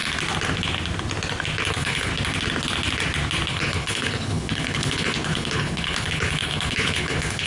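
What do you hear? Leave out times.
Fast typing on a 60% mechanical keyboard with an FR4 plate and lubed JWK Black linear switches (58.5 g) fitted with Project Vulcan 0.30 mm Poron and PET switch films: a quick, even run of keystroke clacks.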